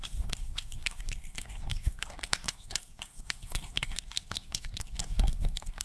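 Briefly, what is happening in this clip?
Kitten licking and eating a lickable cat treat from a squeeze tube, picked up close to a microphone.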